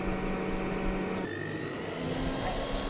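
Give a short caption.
Small electric motor of a toy tractor's auger attachment running steadily as the auger bores into sand.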